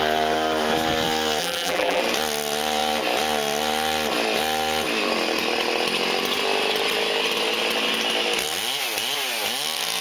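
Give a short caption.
Chainsaw engine running under load, revving up and falling back again and again as it cuts into a large log.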